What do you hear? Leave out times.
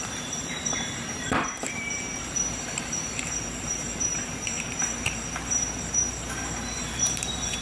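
Small steel tool parts being handled and fitted together: scattered sharp metal clicks and clinks of hex bits, an extension bar and a small ratchet.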